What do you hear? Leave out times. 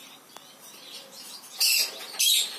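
Rainbow lorikeet giving short, shrill screeches, about ten of them at irregular intervals.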